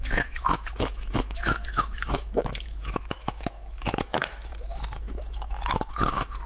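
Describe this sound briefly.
Close-miked biting and chewing of hard frozen ice discs coated in matcha powder: a dense, continuous run of sharp crunches and cracks as the ice breaks between the teeth, over a steady low hum.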